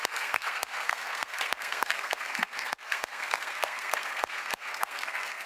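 Audience applauding: dense, steady clapping from many hands, with the panel at the head table clapping too.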